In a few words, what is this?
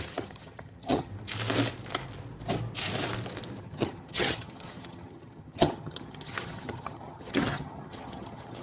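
slime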